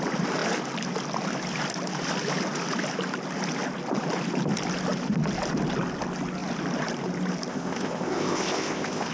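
Water rushing and splashing along a sit-inside sea kayak's hull as it is paddled through choppy sea, with wind buffeting the microphone. A few louder splashes from the paddle strokes come about halfway through.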